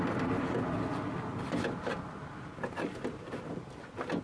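A handbrake boot and its escutcheon plate being handled and pushed into place against a metal panel: soft rustling at first, then a few light, separate clicks and knocks.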